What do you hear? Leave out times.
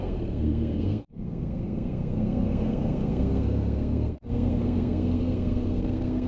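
Motorcycle engine running while riding, pitch shifting up and down with the throttle, in several short clips joined with three abrupt cuts.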